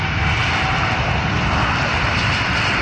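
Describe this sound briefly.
Boeing 787 jet engines (Rolls-Royce Trent 1000) at takeoff power on the takeoff roll: a steady whine with several held tones over a broad rumble.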